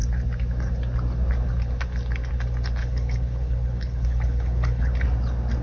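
A cat chewing and crunching dry kibble, with many quick irregular crunches, over a steady low hum.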